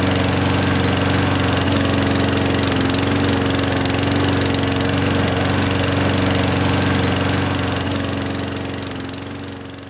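Small engine running steadily, fading out over the last two seconds or so.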